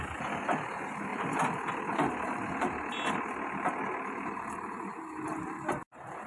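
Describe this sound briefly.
JCB backhoe loader's diesel engine running under load, with scattered sharp metallic clanks and knocks from the bucket and arm working against the dump truck.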